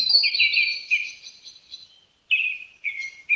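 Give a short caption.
Songbirds singing.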